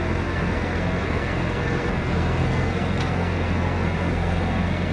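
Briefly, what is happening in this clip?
Bobcat S530 skid steer's diesel engine running steadily as the machine is driven.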